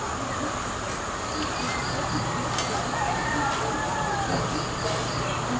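Outdoor garden ambience: a steady, high-pitched drone of insects with short bird chirps and calls over it. A single sharp click comes about two and a half seconds in.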